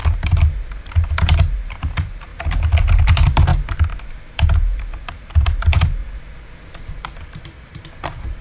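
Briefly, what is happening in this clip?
Typing on a computer keyboard: quick runs of keystroke clicks with soft thuds under them.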